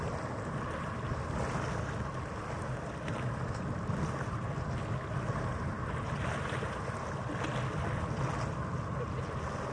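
Wind buffeting the microphone over harbour water, with a steady low drone from a passing ferry's engine.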